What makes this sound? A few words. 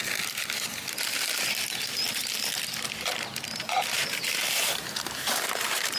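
footsteps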